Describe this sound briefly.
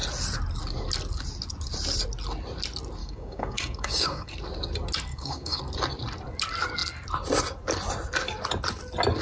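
Close-up eating sounds: a person chewing and crunching a mouthful of shredded green mango salad, in irregular bites, with a few sharp clicks scattered through.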